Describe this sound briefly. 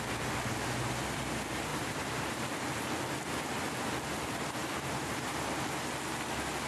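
Heavy tropical rain pouring onto a paved street, a steady, even hiss of water, with motor traffic driving through the wet road underneath it.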